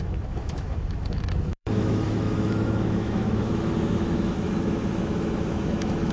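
Car cabin noise while driving: a steady hum of engine and tyres on an unpaved road, broken by a brief dropout about one and a half seconds in.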